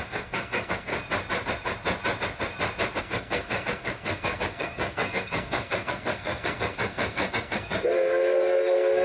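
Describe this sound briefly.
K36 narrow-gauge 2-8-2 steam locomotive.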